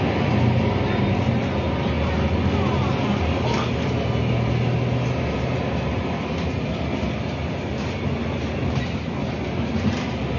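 City bus driving, heard from inside the passenger cabin: a steady low engine and road drone, with scattered light clicks and rattles from the interior.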